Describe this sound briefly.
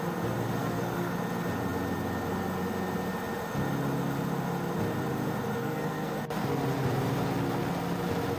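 Super Puma helicopter heard from inside the cabin: the engines and rotor make a steady loud whine and rumble.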